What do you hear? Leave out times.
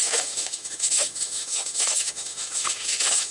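Paper sticker sheets and journaling strips being handled and shuffled by hand: a dense, irregular rustling and flicking of paper.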